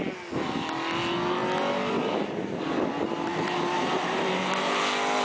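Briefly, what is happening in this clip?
Rally car engines at full throttle, revving up and falling back again and again in pitch as the cars brake for the corner, change gear and accelerate away.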